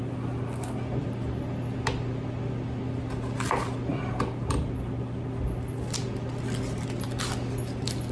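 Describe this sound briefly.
Sparse knife taps and clicks on a cutting board as an onion is peeled and trimmed with a chef's knife.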